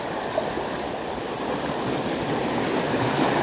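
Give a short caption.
Sea waves washing and breaking on a rocky shore, rising and falling in slow surges.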